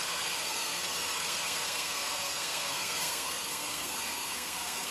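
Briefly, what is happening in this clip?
Vertical band sawmill ripping a bayur log as the carriage feeds it through the blade.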